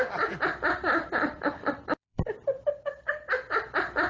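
A woman laughing in a run of short, rhythmic bursts, well below the level of the talk around it; the sound cuts out completely for a moment about two seconds in.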